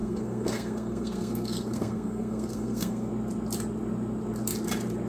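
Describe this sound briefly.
A knife cutting into crisp fried ripe-plantain sorullos on a paper-towel-lined plate: a few faint, short crunches and scrapes over a steady low hum.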